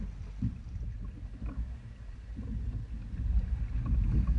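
Wind rumbling on the microphone over lake water lapping and slapping against floating plastic hulls, with a dull knock about half a second in.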